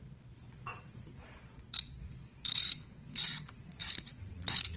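Ratchet wrench clicking in short rasps, about one every 0.7 seconds from about two seconds in, as the bolts of a motorcycle's oil filter cover are tightened.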